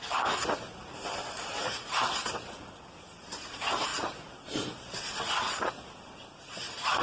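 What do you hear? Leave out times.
Colouring book pages being turned one after another.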